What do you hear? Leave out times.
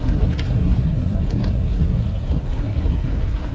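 Wind rumbling on a GoPro's microphone as it rides along on a moving bicycle.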